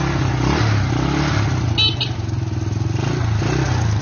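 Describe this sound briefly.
Small four-stroke step-through motorcycle engine, just repaired with a clutch fix and top overhaul and a new timing-chain roller.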